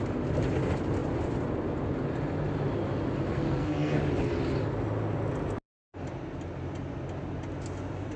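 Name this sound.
car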